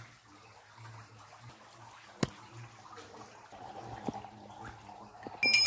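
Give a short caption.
Brass temple hand bell rung rapidly during puja: a steady high ringing tone with quick strikes.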